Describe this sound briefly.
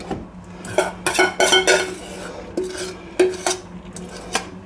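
A spoon scraping and clinking irregularly against a stainless-steel bowl and pot as spinach is scraped in and stirred, over a faint sizzle from the pot.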